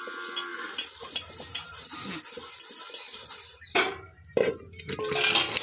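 Steel utensils clinking and knocking against each other as they are washed by hand, with two sharper, louder knocks about four seconds in.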